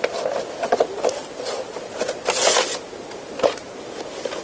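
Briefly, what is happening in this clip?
Light clicks and taps of a VHS tape case and its paper pamphlet being handled.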